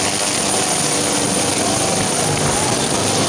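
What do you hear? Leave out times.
Helicopter running at takeoff power, its rotor and turbine engines making a loud, steady noise with a constant high whine, as it lifts off the ground.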